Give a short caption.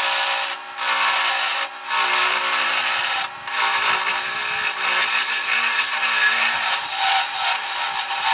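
Electric wood lathe switching on, its motor humming steadily.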